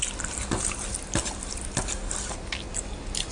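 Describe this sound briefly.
Close-up chewing of rice eaten by hand, with wet lip smacks and mouth clicks, and fingers squishing and mixing rice on a steel plate.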